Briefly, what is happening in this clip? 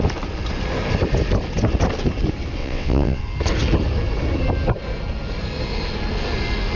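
Wind buffeting the microphone, with the rattle and knocks of a dirt-jump mountain bike rolling fast downhill over a bumpy dirt trail, and the hiss of its tyres on the dirt.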